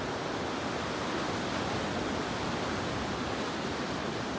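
Ocean surf breaking and washing onto a sandy beach, heard as a steady, even hiss with no breaks.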